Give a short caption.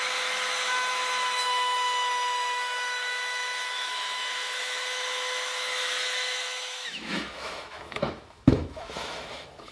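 Router with a small roundover bit running at full speed as it rounds over a square edge of AZEK PVC trim.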